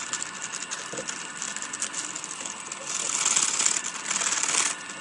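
Plastic MRE heater sleeve crinkling and rustling as a pizza pouch is worked into it, louder for a couple of seconds past the middle.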